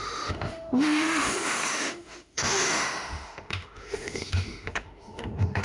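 Plastic LEGO bricks clicking and tapping on a wooden table as they are handled and pressed together, in scattered sharp clicks through the second half. Two loud hissing noises come before the clicks, the first about a second in.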